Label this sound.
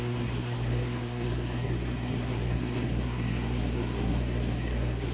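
machinery hum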